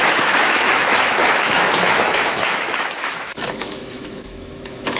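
A hall full of schoolchildren applauding, the clapping dying away about three and a half seconds in, leaving a faint steady hum.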